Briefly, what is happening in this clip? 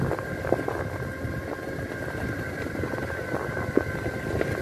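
Electric drive motors of a Magic Mobility Extreme X8 power wheelchair whine steadily at cruising speed, over the crunch and rumble of its tyres on a gravel track, with an occasional knock from a bump.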